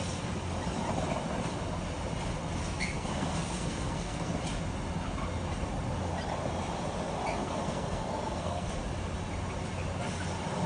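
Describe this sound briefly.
A container freight train's wagons roll past, wheels clattering and rumbling steadily on the rails.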